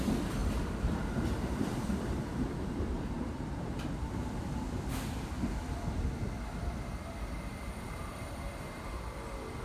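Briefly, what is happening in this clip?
New York City subway train of R68 cars running into the station alongside the platform, its wheels clattering with a few sharp clacks over rail joints and some wheel squeal.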